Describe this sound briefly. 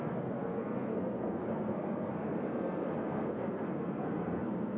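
Four-engined jet airliner's engines running with a loud, steady roar as the aircraft moves along the runway.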